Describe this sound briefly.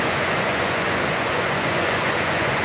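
Heavy, constant rain pouring down, a steady dense hiss that does not let up.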